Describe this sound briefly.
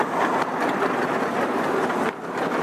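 A 12-inch gauge ride-on miniature train running along its track, heard from on board: a steady running noise with an occasional knock from the wheels.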